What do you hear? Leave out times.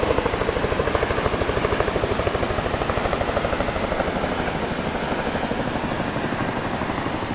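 Ocean surf breaking on a wide sandy beach: a steady rush of noise.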